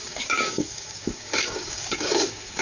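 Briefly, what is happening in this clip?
Chicken pieces sizzling as they fry in a metal pot, with a steady hiss, while a metal ladle stirs them, scraping and clacking against the pot several times.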